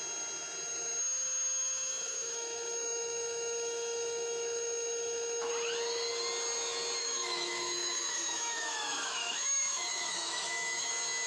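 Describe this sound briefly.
A dust extractor hooked to the saw runs steadily with an even hum throughout.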